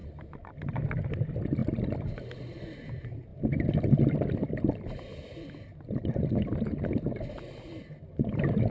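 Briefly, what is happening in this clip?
Scuba diver breathing through a regulator underwater.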